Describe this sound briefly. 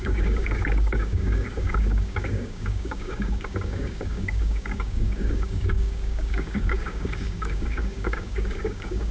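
Sea water slapping and knocking against the hull of a paddle ski, with a steady low rumble and irregular thumps.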